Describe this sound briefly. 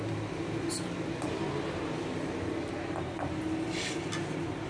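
Wire hand whisk beating pancake batter in a bowl: a steady wet stirring noise, with a few scattered light clicks of the wires against the bowl, over a low steady hum.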